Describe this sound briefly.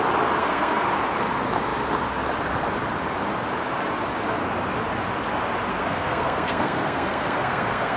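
Steady city traffic noise.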